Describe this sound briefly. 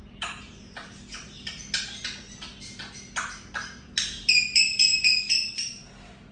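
African grey parrot calling.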